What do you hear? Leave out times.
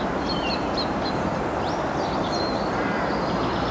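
Riverbank ambience: birds calling with scattered short chirps over a steady background hiss.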